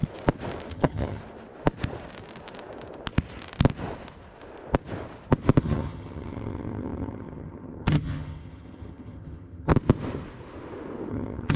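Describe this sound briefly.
Fireworks display: a fast, dense string of sharp bangs from bursting aerial shells, with crackling between them.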